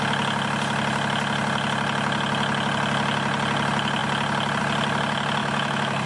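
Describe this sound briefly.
Engine-like idling sound with a steady, fast knocking rhythm, like a small diesel.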